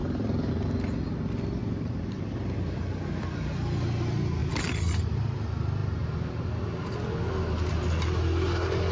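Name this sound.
rumble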